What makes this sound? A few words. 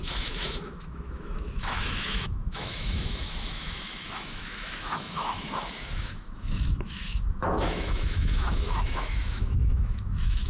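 spray paint can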